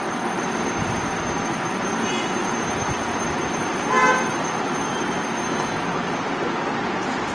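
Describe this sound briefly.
Steady hiss of background noise.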